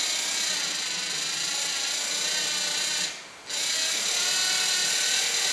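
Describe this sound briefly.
LEGO Mindstorms NXT motor whirring as it drives a 3D-printed plastic gear train, its pitch rising and falling as the speed changes with the circling finger over the Leap Motion sensor.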